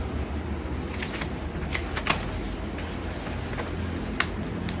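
Paper rustling and crinkling as large folded posters are unfolded and handled by hand, with a few short sharp crackles around two seconds in and another near the end, over a steady low hum.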